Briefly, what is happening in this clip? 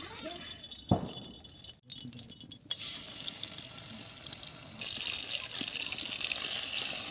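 Hilsa fish frying in hot oil in a wok.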